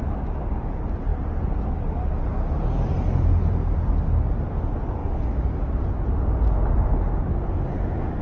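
City street ambience: a steady low rumble of road traffic, with a brief higher hiss about three seconds in.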